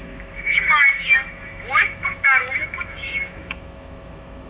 Комитетская ул., Королёв, Московская обл., Россия - Train warning
This fragment conteins female voice warning about trains coming by the way number one and the way number two and the sound of passing trains.
Used Zoom H2n and Roland CS-10EM stereo microphone
Центральный федеральный округ, Россия